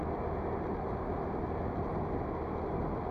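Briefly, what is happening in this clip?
Steady rush of wind and engine hum from a motor scooter being ridden through city traffic at a constant speed.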